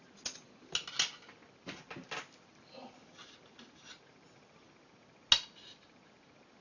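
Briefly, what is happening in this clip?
Chopsticks and a porcelain soup spoon clicking and clinking against a stainless steel serving platter while scooping fried rice.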